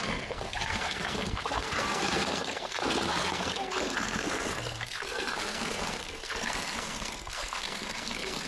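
Village fountain's spout pouring a steady stream of water into a trough, splashing into the pooled water.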